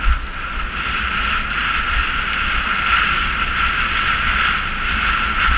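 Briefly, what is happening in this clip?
Mountain bike running fast downhill on a dirt trail: wind buffeting the bike-mounted camera's microphone as a constant low rumble.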